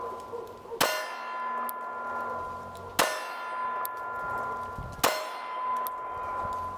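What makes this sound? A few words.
steel target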